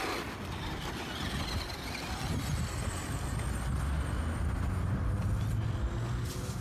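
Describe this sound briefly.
Radio-controlled off-road truck driving over dirt.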